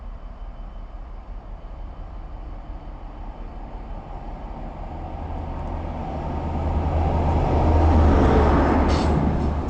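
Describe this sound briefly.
Network Rail's yellow HST test train.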